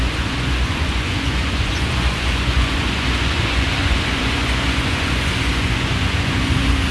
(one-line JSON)
{"title": "Havelberg, Germany - ein motorboot faehrt vorbei", "date": "2016-09-11 16:05:00", "latitude": "52.80", "longitude": "12.20", "altitude": "26", "timezone": "Europe/Berlin"}